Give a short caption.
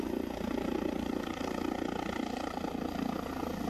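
Helicopter lifting off and climbing away overhead, its rotor and turbine running loud and steady.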